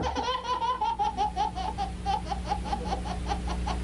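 Baby laughing hard in a long, unbroken run of short, rapid laughs, about seven a second, over a steady low hum.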